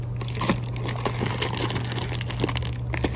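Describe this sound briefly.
Clear plastic bags around soap-pump dispensers crinkling and crackling irregularly as a hand handles them, over a steady low hum.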